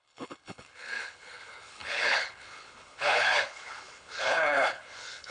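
After about a second of silence, a person takes four loud, gasping, wheezy breaths, roughly one a second.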